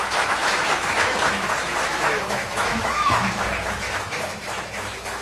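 Small audience applauding, fading gradually toward the end.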